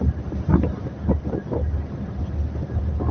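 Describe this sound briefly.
A boat's engine running with a steady low drone, with wind buffeting the microphone.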